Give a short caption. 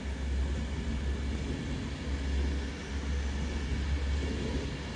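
A train running at a railway station: a steady low rumble that swells and fades, with faint steady hums over it.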